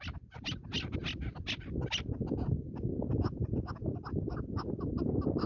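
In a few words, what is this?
chukar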